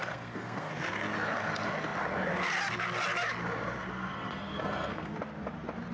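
Skateboard wheels rolling on a concrete bowl, the rushing roar building to its loudest about two and a half seconds in as the board carves up the steep wall. Several sharp clacks of the board come at the start and through the second half.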